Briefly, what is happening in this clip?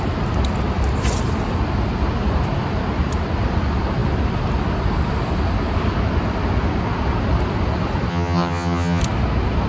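Steady low rumble of outdoor background noise, with a few faint ticks now and then.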